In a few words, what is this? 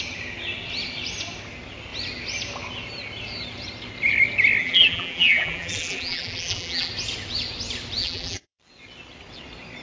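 bird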